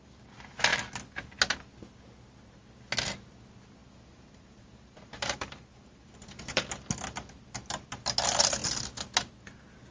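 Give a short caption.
Small black 3D-printed plastic key stems clicking and clattering as they pop off a flexed print bed sheet and drop onto a work mat.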